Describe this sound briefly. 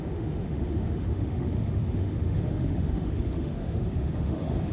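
Steady low rumble of road and engine noise from a car driving along city streets.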